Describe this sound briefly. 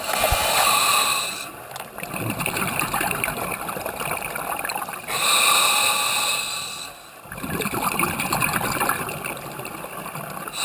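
Scuba diver breathing through a regulator underwater.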